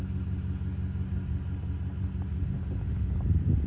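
Engine of a 2013 Ford F-150 FX4 pickup running with a steady low hum, which swells briefly near the end and then drops off.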